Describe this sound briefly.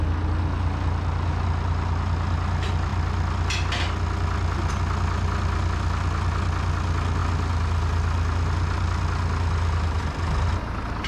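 International 686 tractor engine running steadily as the tractor moves off.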